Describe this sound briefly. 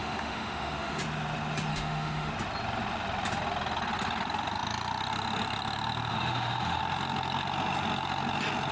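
Kubota M9540 tractor's four-cylinder diesel engine running steadily while working the field, its pitch shifting up and down a few times, with scattered short knocks and clatter over it.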